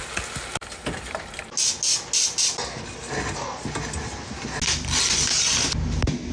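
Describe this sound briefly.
A can of refrigerated biscuit dough being handled and opened: several quick rustling, tearing rips of its paper wrapper.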